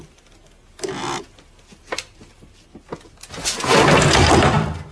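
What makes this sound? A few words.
rope pulley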